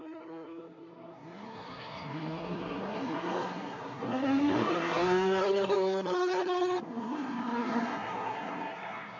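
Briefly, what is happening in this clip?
BMW E30 drift cars' engines revving, the pitch climbing and dropping again and again as the throttle is worked, with tyres squealing and skidding through the slides.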